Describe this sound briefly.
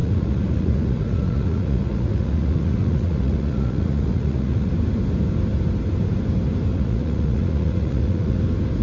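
Inside the cabin of a Boeing 777-300ER on approach with flaps extended: a steady low rumble of airflow and GE90 jet engine noise.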